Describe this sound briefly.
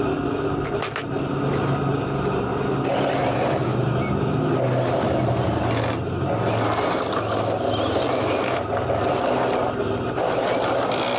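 Radio-controlled model tanks driving over loose pebbles: small electric motors and plastic gearboxes whirring, with a low hum that shifts in pitch, and the tracks scraping on the stones.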